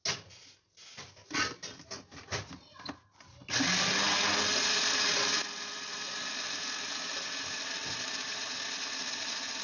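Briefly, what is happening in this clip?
Irregular plastic clatter and knocks of a food processor bowl and lid being handled and fitted.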